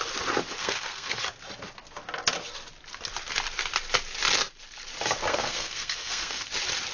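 Brown packing paper and bubble wrap crinkling and rustling as a wrapped item is pulled out and handled, with many sharp crackles.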